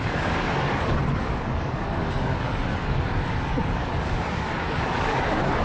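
Steady wind rumble on a bicycle-mounted camera microphone, with tyre and road noise from riding a loaded touring bike on asphalt.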